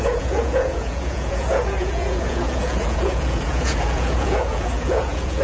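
Indistinct voices of several people with a dog barking now and then, over a steady low hum.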